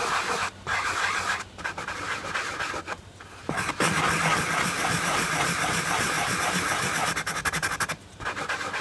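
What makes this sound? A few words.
pencil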